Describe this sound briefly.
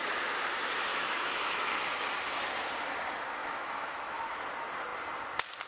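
Jet engines of an Air Berlin Airbus A320-family airliner on final approach, a steady, loud rushing noise that eases slightly as the plane passes and descends toward touchdown.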